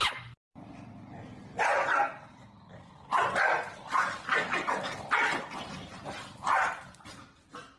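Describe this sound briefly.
Small dogs barking: a few short, sharp barks.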